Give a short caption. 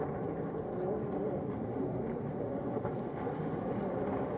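Several racing jet skis' engines running hard as a pack, a high whine that rises and falls in pitch as they pass and turn, over a steady rush of water spray.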